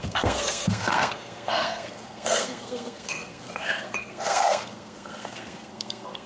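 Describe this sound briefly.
Several people slurping spicy instant noodles in short noisy bursts, with sniffs and quick breaths, and chopsticks clinking against ceramic bowls.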